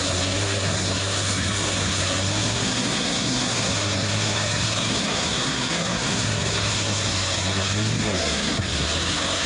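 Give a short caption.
Vintage dump truck's engine running at a steady low drone while gravel pours and spreads from its raised bed with a continuous gritty crunching hiss.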